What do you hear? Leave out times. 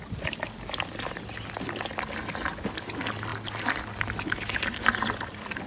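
A baby elephant sucking milk from a large feeding bottle: a stream of wet slurping, gulping and trickling sounds.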